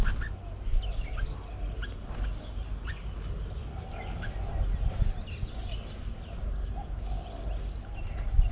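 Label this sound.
birds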